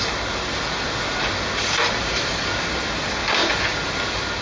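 Plastic scanner lid of an HP OfficeJet 5230 all-in-one printer being handled and shut over the glass: a light knock about two seconds in, then a louder closing knock a second and a half later.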